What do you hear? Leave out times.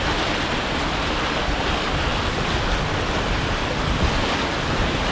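Wind buffeting the microphone and water rushing past the hulls of a Hobie Getaway beach catamaran under sail, steady throughout.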